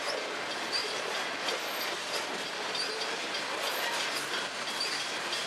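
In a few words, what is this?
freight train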